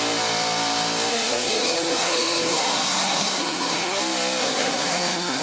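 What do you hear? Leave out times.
Small-block V8 engine of a 4x4 pulling truck, under full load dragging a weight-transfer sled.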